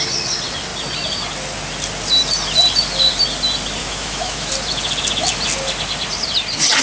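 Outdoor ambience with birds chirping: a quick run of short high chirps around the middle and a few fainter, lower calls over a steady light hiss. A brief burst of noise comes just before the end.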